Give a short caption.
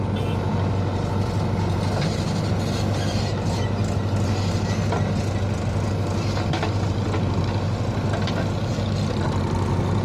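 JCB 3DX backhoe loader's diesel engine running steadily while the backhoe digs soil, with scattered clanks and knocks.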